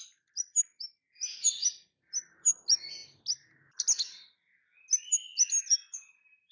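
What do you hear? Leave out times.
A caged kemade giving loud, sharp 'cit' chirps.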